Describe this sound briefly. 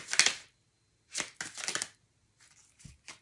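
A deck of oracle cards being shuffled: three bursts of rapid papery flicking.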